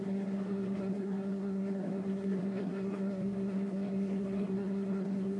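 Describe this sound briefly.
Metal lathe running at its slowest speed while power-tapping a half-inch UNF thread with a tapping head, a steady motor and gear hum.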